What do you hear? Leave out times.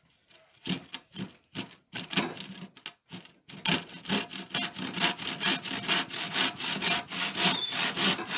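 Handsaw cutting a wooden board. It starts with scattered short strokes.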